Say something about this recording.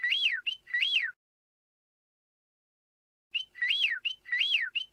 Sound effects > Animals
TOONAnml-Blue Snowball Microphone, CU Whipporwill Nicholas Judy TDC
A whippoorwill. Human imitation.